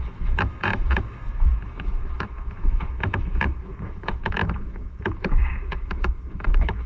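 Footsteps walking out through a doorway and down wooden stairs: an irregular run of sharp knocks and clicks, a few a second, over a low rumble.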